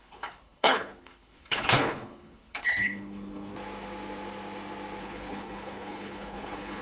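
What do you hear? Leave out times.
Microwave oven.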